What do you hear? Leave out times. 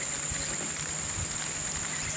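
Outdoor ambience: a steady high-pitched drone with faint scattered ticks and small knocks.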